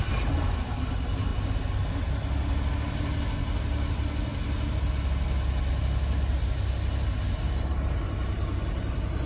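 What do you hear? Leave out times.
Small helicopter's engine and rotor running steadily on the ground just after start-up, heard from inside the cabin.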